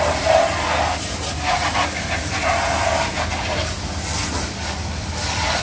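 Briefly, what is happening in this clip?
Steady hissing noise.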